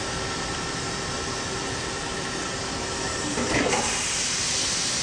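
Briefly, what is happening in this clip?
Mori Seiki NH4000 DCG horizontal machining center running, a steady hiss and hum with several steady tones.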